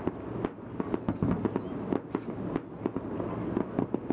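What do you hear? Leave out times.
Fireworks display: a dense, continuous crackle of rapid pops and bangs.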